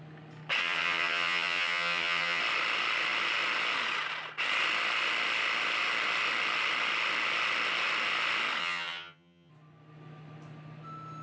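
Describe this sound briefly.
Small electric food processor blending a thick sesame dressing.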